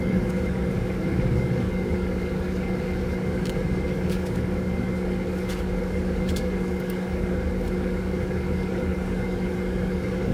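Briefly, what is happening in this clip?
Steady mechanical hum of room machinery, with several constant tones and a few faint clicks.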